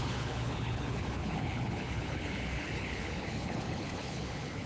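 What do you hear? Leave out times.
A motor vehicle passing.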